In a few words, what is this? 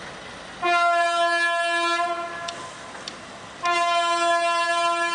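diesel locomotive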